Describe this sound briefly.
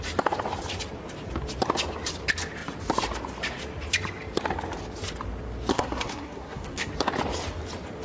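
Tennis balls struck back and forth by rackets in a long baseline rally on a hard court.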